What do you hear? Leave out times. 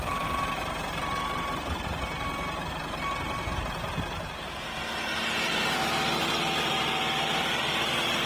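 Miniature tractor engine running steadily.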